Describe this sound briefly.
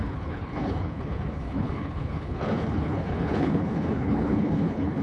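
Meitetsu 3150 series electric train running at speed, heard from inside the passenger car: a continuous wheel-and-track rumble with a faint steady whine.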